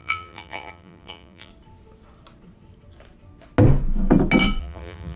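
Metal cutlery clinking against dishes while eating: a few light ringing clinks at the start, then two louder clinks with a knock about four seconds in.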